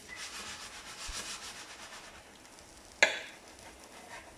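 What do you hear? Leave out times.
Chive pancake batter sizzling in vegetable oil in a non-stick frying pan.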